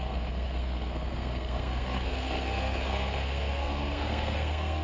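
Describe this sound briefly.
1974 AMC Javelin AMX race car's engine running hard at racing speed, heard from inside the stripped, caged cabin.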